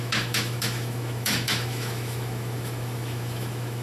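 Chalk knocking and scraping on a chalkboard as numbers are written: about five short clicks in the first two seconds, then only a steady low room hum.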